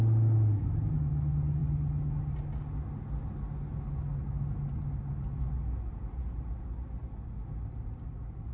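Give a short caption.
Inside the cabin of a Ford Crown Victoria Police Interceptor with its 4.6-litre V8, driving along: a loud, steady low engine and road drone.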